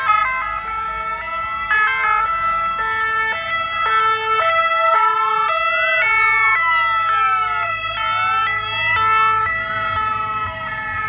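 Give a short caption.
Sirens of a convoy of ambulances and police vans passing, several two-tone sirens sounding at once, each stepping back and forth between two notes.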